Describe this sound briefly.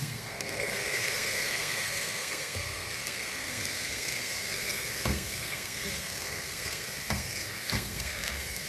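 Shredded boiled chicken and onion sizzling in a stainless steel pot while being stirred with a silicone spatula, with many small scrapes and taps against the pot.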